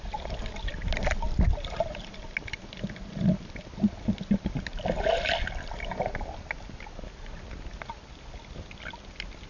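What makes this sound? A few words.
water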